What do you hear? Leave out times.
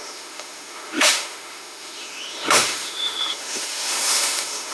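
A large curved knife chopping a tree branch: a run of about fifteen sharp, irregularly spaced strikes into wood, the last few the loudest.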